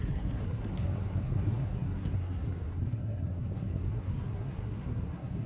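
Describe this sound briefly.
Steady low rumble of a car's engine and tyres, heard from inside the cabin while driving on a snow-covered road.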